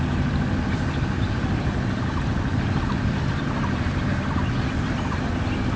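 Outdoor rural ambience: a steady low hum with a thin high whine and faint scattered ticks.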